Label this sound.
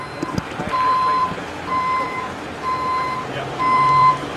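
back-up alarm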